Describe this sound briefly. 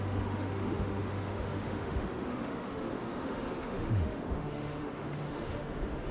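Shallow, fast trout-stream riffle rushing over a gravel bed, a steady wash of water noise.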